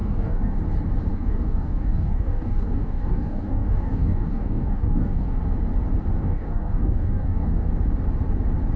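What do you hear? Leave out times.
Steady low rumble of a car being driven along.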